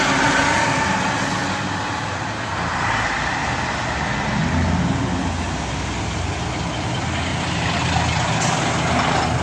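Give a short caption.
A procession of lorries and a coach driving past one after another, their diesel engines running.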